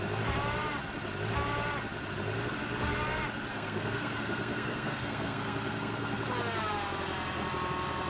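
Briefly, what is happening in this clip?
Daihatsu Hijet mini truck engine revving up and dropping back again and again as the fully loaded truck, in four-wheel-drive low, tries to crawl out of a mud hole and stays stuck.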